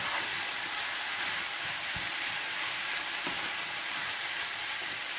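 Grated carrots and courgette sizzling steadily as they sauté in oil in a frying pan, stirred with a wooden spoon.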